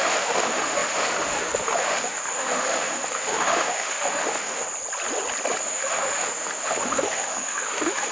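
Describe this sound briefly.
Several people wading knee-deep up a shallow stream: continuous sloshing and splashing as legs push through the water.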